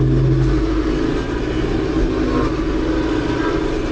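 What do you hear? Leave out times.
Diesel engine of a Branson compact tractor running steadily at working revs while it works a loader grapple, with a couple of sharp knocks.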